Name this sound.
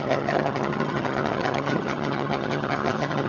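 outboard motor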